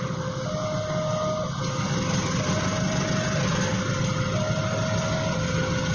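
Level-crossing warning alarm sounding a steady two-note tone, switching between a higher and a lower note about once a second, over the low rumble of a diesel-electric locomotive's engine running as it moves slowly past.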